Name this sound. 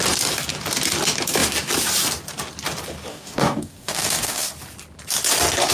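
plastic packaging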